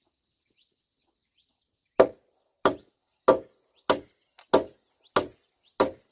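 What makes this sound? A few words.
machete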